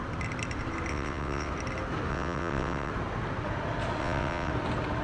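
Steady rumble and hiss of an airport moving walkway in motion.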